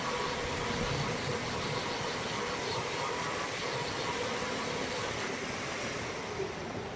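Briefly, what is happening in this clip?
Wood lathe running with a tool cutting into the spinning wood.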